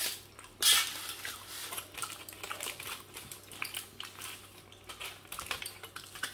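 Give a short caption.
Mouth-close eating of a burger held in aluminium foil.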